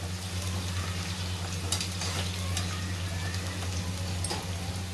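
Sliced onions sizzling as they fry in hot oil over a high flame, stirred with a slotted spoon, with a couple of light clicks of the spoon against the pot. A steady low hum runs underneath.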